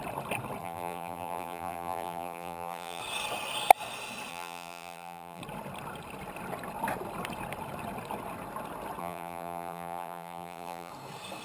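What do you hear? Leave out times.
Scuba diver breathing underwater through a regulator.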